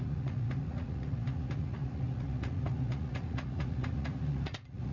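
Metal hand rammer pounding moulding sand down into a casting mould: quick, regular knocks, about four a second, that stop near the end. A steady low machine hum runs underneath.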